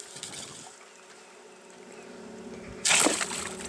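A bowfishing arrow shot from a compound bow, hitting the water with one short, sharp splash about three seconds in; the arrow has struck a gar. A faint steady hum runs underneath.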